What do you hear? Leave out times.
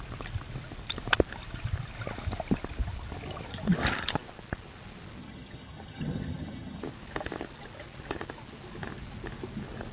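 Underwater ambience.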